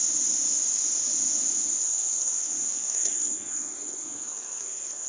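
A steady, high-pitched insect drone, one unbroken shrill hum that drops somewhat in level about two-thirds of the way through.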